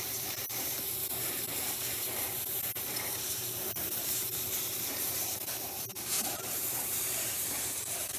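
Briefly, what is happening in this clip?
CryoIQ PRO cryo pen with a D3 tip giving a steady hiss as it sprays pressurised refrigerant gas onto a skin mass to freeze it, with a few faint clicks along the way.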